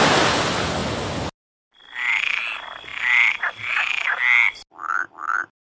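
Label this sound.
frog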